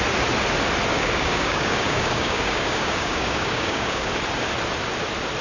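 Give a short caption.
Waterfall plunging into a rock pool, a steady full rush of falling water.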